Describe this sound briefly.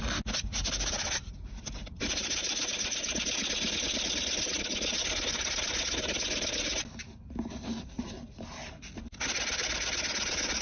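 Abrasive being scrubbed hard over a rusty metal knife scale to take off the rust, a steady rasping hiss.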